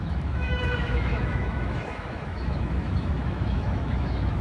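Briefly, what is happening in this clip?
Outdoor ambience picked up by a handheld smartphone's microphone while walking: a steady low rumble.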